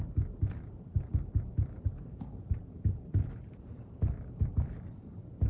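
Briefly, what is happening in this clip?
Fine-tip marker tapping dots onto cardstock on a craft mat.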